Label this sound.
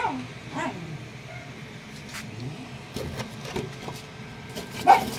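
dog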